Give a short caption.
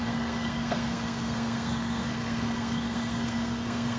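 A brush-collection truck fitted with a knuckleboom grapple loader running steadily, with a strong constant hum.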